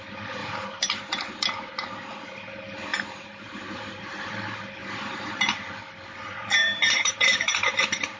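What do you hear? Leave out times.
Light clicks and knocks of a cooking pot being handled.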